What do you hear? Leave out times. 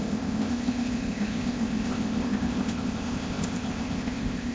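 Steady low drone of idling machinery with a throbbing hum that holds level throughout.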